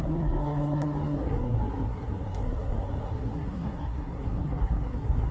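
Ferrari engine pulling hard, holding a high note, then easing off about a second in, leaving a lower engine rumble under wind and road noise through the open top.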